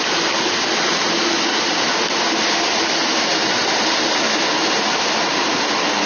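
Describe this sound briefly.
Steady rushing hiss of railway station ambience.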